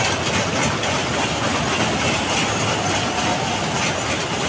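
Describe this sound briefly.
Fairground ride running at full speed, its cars whirling around a tilted circular track with a steady, loud rumble of wheels and drive.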